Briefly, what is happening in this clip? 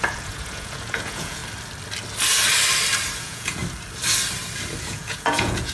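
Lentils and chicken in oil in a stainless steel pot, stirred with a wooden spatula.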